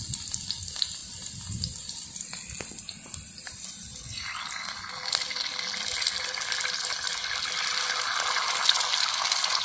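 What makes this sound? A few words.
frying pan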